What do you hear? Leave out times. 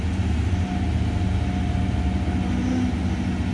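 Caterpillar hydraulic excavator's diesel engine running steadily as it digs soil and loads a dump truck, with several short sharp knocks and clanks from the working machine.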